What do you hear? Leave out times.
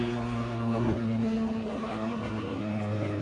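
Light propeller plane taking off and climbing overhead.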